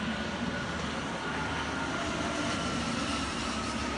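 Intercity coach driving past on the highway below, a steady rush of tyre and engine noise with a faint high whine that slowly drifts lower.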